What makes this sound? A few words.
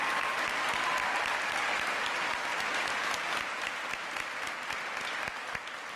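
audience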